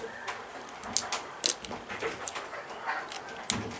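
A veranda window knocking and creaking in strong wind: a string of short sharp knocks, irregularly spaced, several to the second. It can pass for a dog barking.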